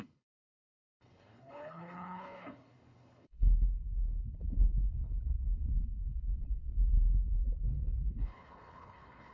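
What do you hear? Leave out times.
A run of separate animal sounds: two arching pitched calls.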